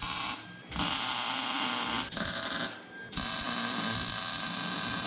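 MIG welder arc crackling in four bursts, the last and longest about two seconds, as steel tube intake runners are tack-welded to their flange.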